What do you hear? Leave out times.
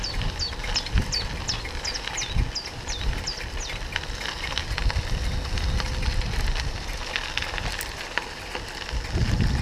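Bicycle rolling along a gravel path, its tyres making a steady rumble with wind noise on the mounted camera's microphone.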